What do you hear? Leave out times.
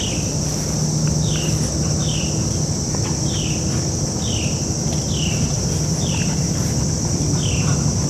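Steady, high-pitched drone of a summer insect chorus.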